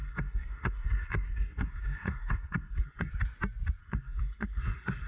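Footsteps of a person jogging across a concrete floor, about four to five steps a second, each a dull thump.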